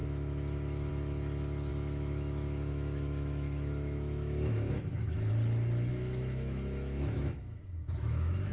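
Mazda RX-7's Wankel rotary engine running steadily, then from about four and a half seconds in its speed wavers and surges unevenly, dipping sharply about seven and a half seconds in before picking back up.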